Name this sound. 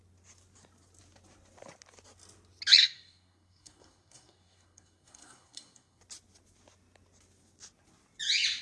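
cockatiel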